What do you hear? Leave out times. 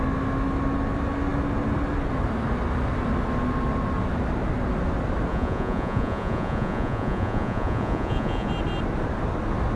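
KTM Duke 390 single-cylinder engine pulling hard at highway speed under heavy wind rush.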